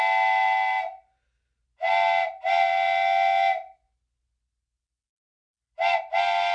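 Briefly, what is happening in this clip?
A chime whistle sounding several notes at once in a repeating pattern.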